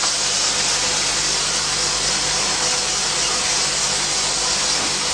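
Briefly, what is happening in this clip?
Automatic syringe assembly machine running, a steady high-pitched hiss with a faint hum beneath it.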